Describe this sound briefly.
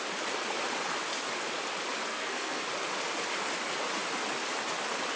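Steady rushing of a fast-flowing stream tumbling over rocks.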